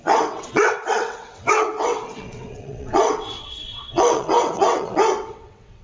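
Golden retriever barking: a run of loud single barks with uneven pauses between them.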